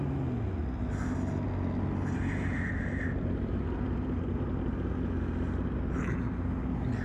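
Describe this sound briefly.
Yamaha R6 inline-four sport bike engine under way.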